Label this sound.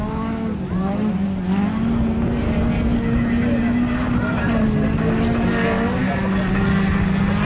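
race car engine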